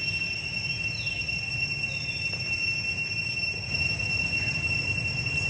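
Steady high-pitched insect drone in several unbroken tones, with a few faint short falling squeaks.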